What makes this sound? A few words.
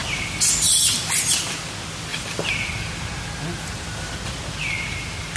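animal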